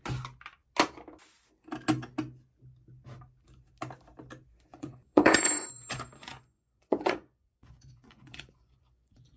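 Plastic clicks, taps and knocks as the rear and top covers of a Stihl chainsaw are unlatched and lifted off by hand, with one louder clatter and a brief high ring about five seconds in.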